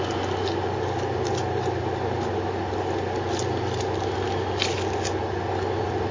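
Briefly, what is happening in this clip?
A stir stick working through resin and iridescent film shards in a clear plastic cup: a few soft clicks and scrapes of the stick against the cup, scattered through a steady low room hum.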